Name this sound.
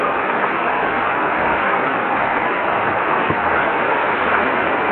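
rushing water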